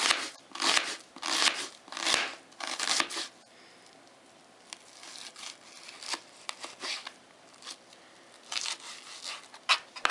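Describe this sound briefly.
Kitchen knife slicing an onion into thin half-rings on a plastic cutting board.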